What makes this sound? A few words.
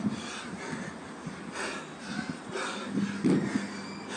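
breathing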